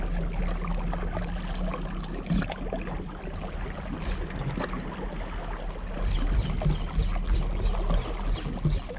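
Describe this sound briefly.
Small sea waves lapping and washing against shoreline rocks, with a few light clicks.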